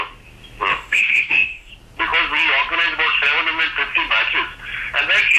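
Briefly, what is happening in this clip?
Speech only: a voice talking over a telephone line, thin and narrow-band, with a few short pauses.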